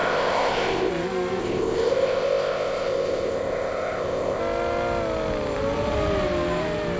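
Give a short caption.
QAV250 racing quadcopter's four brushless motors and propellers whining on a 4S battery, heard from on board. The pitch swoops up and down with the throttle, dropping sharply several times as the quad turns and climbs.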